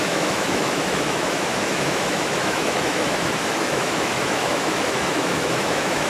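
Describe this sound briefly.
Small waterfall cascading over rocks into a stream pool: a steady, close rush of white water.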